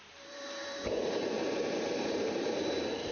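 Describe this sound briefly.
An angle grinder's noise dies away, leaving a quieter stretch.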